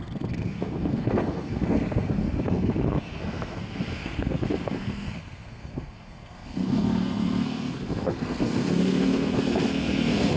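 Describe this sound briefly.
Sport ATV (quad) engine running as it rides across sand.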